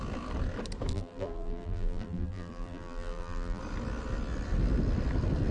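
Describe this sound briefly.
Rockrider XC 900 mountain bike ridden over a bumpy forest trail: a steady rumble of tyres and wind on the action-camera microphone, with scattered clicks and knocks from the bike.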